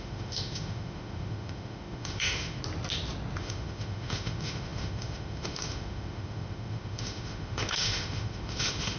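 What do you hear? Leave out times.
Translucent pink slime being kneaded and pressed by hand on a tabletop.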